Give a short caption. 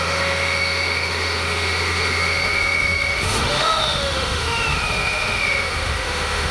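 Whipple-supercharged Ford Shelby GT500 V8 idling steadily with a high, steady whine over the idle.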